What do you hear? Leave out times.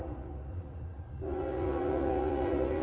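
Air horn of an approaching CN freight locomotive sounding a grade-crossing signal.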